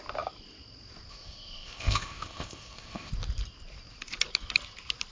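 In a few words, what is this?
insect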